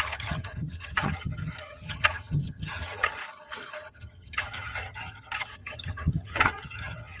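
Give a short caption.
Fishing net being hauled by hand over a boat's side: irregular wet rustling and scraping of the mesh.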